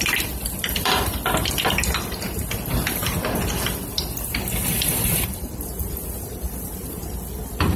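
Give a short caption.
Corn fritters frying in a pan of hot oil: the oil crackles and pops with a dense, irregular spatter, with a louder pop now and then.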